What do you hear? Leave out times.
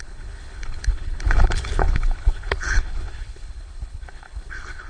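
Snowboard riding through deep powder, with wind buffeting a body-mounted camera's microphone.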